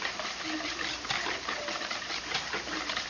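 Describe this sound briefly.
Wire whisk beating a thin ketchup-based sauce in a plastic bowl: rapid clicking of the wires against the bowl mixed with liquid sloshing.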